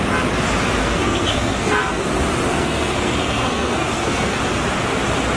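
Road traffic noise with the low rumble of a Volvo B9R coach's rear-mounted diesel engine as the bus pulls away down the road. A short horn toot sounds about one and a half seconds in, and a fainter brief beep comes just after the start.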